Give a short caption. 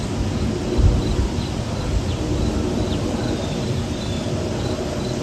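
Steady distant low rumble of an Airbus A220-300's Pratt & Whitney PW1500G geared turbofans as the jet climbs out overhead, with faint bird chirps scattered through.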